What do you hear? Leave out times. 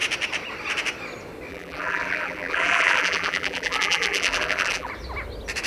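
Corvids calling.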